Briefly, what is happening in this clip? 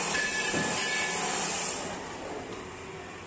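Paper dona (bowl) making machine running, its press die repeatedly coming down to punch and form silver-laminated paper bowls with a steady mechanical clatter.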